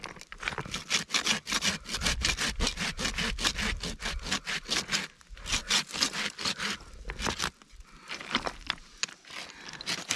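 A hand blade cutting through the woody stems of a dry shrub at the root, in quick back-and-forth strokes several times a second. The strokes break off briefly near the end, then a few slower cuts follow.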